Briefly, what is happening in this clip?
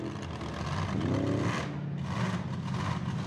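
Supercharged engine of a 1950s Dodge mega truck revving hard through a mud bog, its pitch climbing and falling again and again with the throttle.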